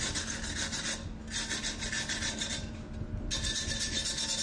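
Rapid back-and-forth scraping of a hand-held abrasive over the aluminium body of an old pressure cooker, in three spells of quick strokes. The last spell is the loudest. It is cleaning the metal around the handle mounting.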